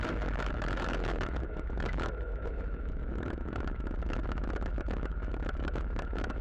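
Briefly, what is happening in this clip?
Quad bike engines running steadily as they ride across loose sand, with wind noise on the microphone.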